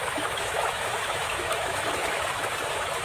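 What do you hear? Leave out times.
Water of a shallow muddy stream running steadily, with small gurgles.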